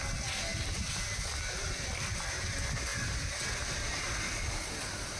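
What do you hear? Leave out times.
Outdoor background with a steady low rumble, faint distant voices and scattered footsteps on concrete.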